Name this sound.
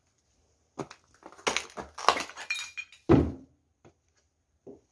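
debris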